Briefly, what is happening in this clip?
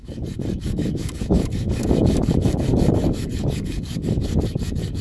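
Wood being sawn in quick, even strokes.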